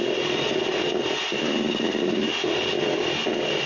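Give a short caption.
Electric hand mixer running steadily, its twin beaters whipping egg whites in a plastic bowl, with a steady motor hum and a high whine. This is the meringue being beaten to a fluffy foam.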